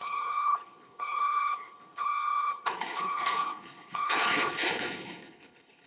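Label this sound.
level crossing alarm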